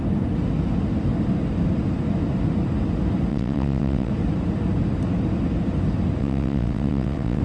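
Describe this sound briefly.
Steady cabin noise of an Airbus A320 airliner in flight, a loud even low rumble of engines and airflow heard from inside the passenger cabin, with no change in level.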